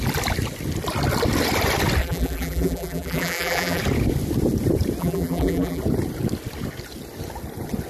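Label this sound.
waves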